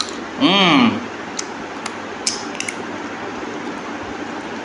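A man chewing a mouthful of rice and curry eaten by hand, with a short hummed voice sound about a second in, then scattered soft mouth clicks and smacks.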